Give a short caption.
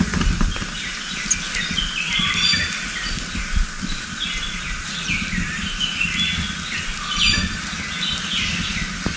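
Small birds chirping repeatedly over a steady low hum.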